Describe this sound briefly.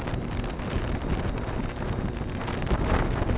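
Wind buffeting the microphone of a moving motorcycle, in irregular gusts, over the Triumph Street Triple's three-cylinder engine running steadily underneath.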